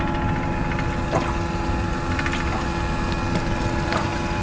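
Outboard motor humming steadily at idle, mixed with wind and water noise, while a fishing reel is cranked with faint clicking from its gears.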